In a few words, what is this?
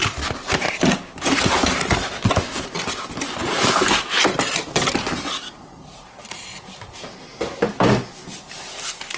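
packaging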